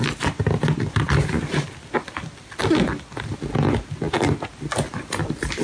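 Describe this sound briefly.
Hands rubbing and pressing a self-adhesive leather repair patch onto a leather sofa armrest, with its paper backing rustling.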